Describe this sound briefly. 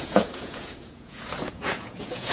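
Hands rummaging through packaging in a cardboard shipping box: plastic wrap and cardboard rustling, with a few light knocks as parts are moved.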